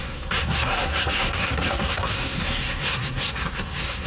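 A cloth rubbing and wiping the plastic steering wheel and dashboard of a Nissan Sentra, in quick scrubbing strokes that start about half a second in.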